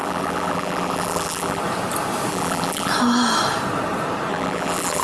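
Soft sips and slurps of hot ramen broth drunk from a stainless steel bowl: three short sips, the longest about midway.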